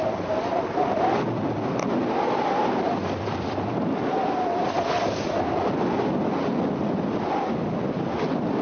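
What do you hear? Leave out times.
Wind buffeting the microphone over choppy water.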